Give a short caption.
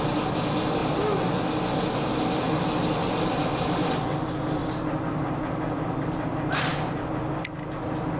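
Monarch engine lathe taking a heavy 0.200-inch roughing cut on steel bar stock: the spindle and gearing run with a steady hum under the hiss of the tool cutting.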